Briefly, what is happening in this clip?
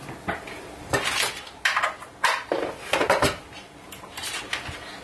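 Cables being handled and their plugs connected to the back of an aluminium hard drive docking station.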